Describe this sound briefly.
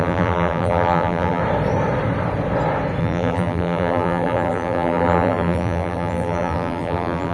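Boeing 737 airliner's jet engines passing overhead on approach.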